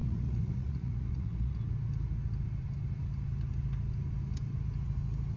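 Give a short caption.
Car engine and road noise heard from inside the cabin as a steady low drone while the car creeps forward in slow traffic.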